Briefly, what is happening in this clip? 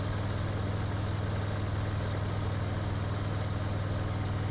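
1930 BSA 770 cc V-twin motorcycle engine running steadily at cruising speed on the road.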